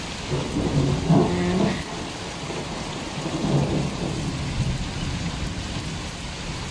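Steady rain falling on the surface of an outdoor swimming pool and the paving around it.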